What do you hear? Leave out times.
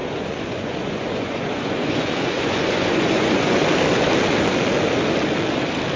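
Small high-wing propeller plane in flight: a steady rush of wind over an outside-mounted camera with the engine and propeller droning beneath.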